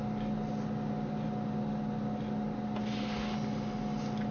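Steady electrical hum under a faint hiss, the background noise of a home screen-recording setup, with a couple of faint ticks.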